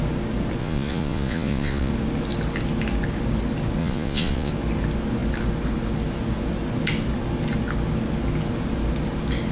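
A person chewing crispy breaded vegan chicken tenders, heard faintly as a few soft mouth clicks and smacks over a steady low hum and hiss.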